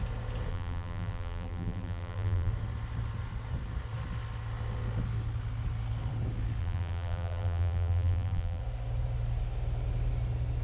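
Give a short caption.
Caterpillar mini excavator's diesel engine running steadily under load as it digs a trench.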